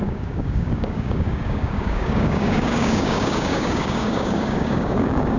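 Heavy wind buffeting on the microphone of a moving bicycle's camera. About two and a half seconds in, a car overtaking close by adds a swelling tyre hiss that fades again.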